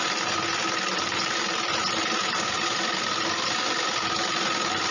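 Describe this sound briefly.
Domestic sewing machine running steadily as it stitches fabric.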